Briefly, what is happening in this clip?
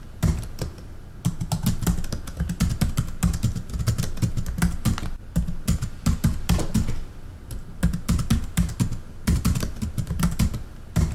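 Typing on a computer keyboard.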